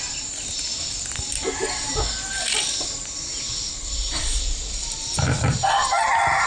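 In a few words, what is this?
rooster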